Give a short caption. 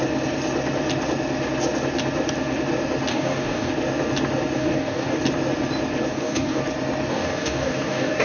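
Small metal lathe humming steadily.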